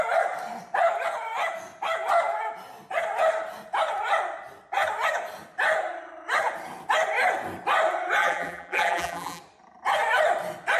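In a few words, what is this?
dog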